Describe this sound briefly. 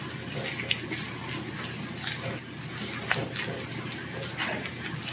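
Pork belly and garlic sizzling on a tabletop grill plate: a steady hiss full of fine crackling and popping fat, with a few sharper clicks and knocks.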